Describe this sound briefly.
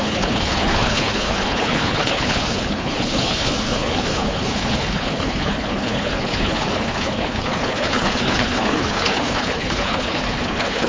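Heavy rain with wind heard from indoors, countless raindrops hitting the windows.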